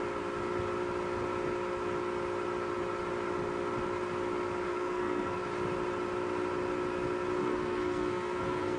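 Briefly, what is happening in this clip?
Motorboat engine running steadily at speed under the load of a towed tube, with the rush of wind and churning wake.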